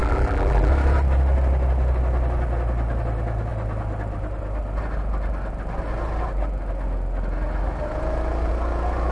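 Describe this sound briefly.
Rental go-kart engine heard onboard, its pitch rising on the straights and falling off into the tight corners, over and over.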